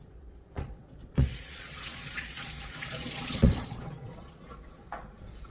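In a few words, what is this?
faucet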